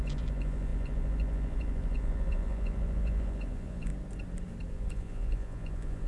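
Vehicle engine running at low road speed, a steady low rumble that shifts about three and a half seconds in, with a light, regular ticking at about four ticks a second over it.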